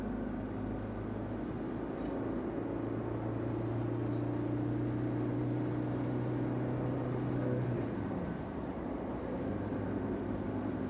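Vehicle engine running steadily while driving along a road, with road and wind noise. The engine note rises about two and a half seconds in and falls back about seven and a half seconds in.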